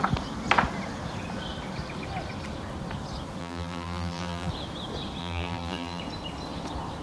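A couple of footsteps on a paved road in the first second. Then quiet outdoor background with small birds chirping faintly, in quick runs of short high notes.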